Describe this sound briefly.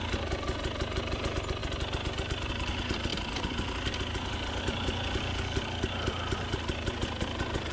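Husqvarna TE 250i two-stroke enduro motorcycle engine running steadily at low revs, with a fast, even pulsing and no big revving.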